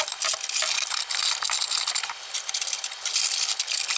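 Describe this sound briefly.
Crinkling and tearing of the plastic wrap on toilet paper and paper towel packs, with light taps and clicks as the rolls are set on a cabinet shelf.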